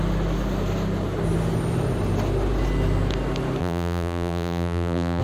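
Steady low mechanical hum, like a motor or appliance running, with two faint ticks about three seconds in.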